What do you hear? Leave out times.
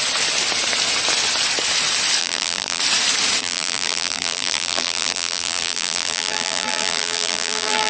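Floodwater rushing and splashing over rocks in a small stream, a steady loud rush.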